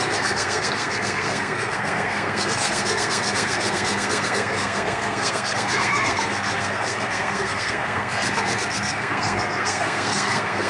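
Yellow crayon rubbed back and forth on drawing paper to fill in a shape with plain colour: a faint, steady scratchy rubbing in quick, even strokes.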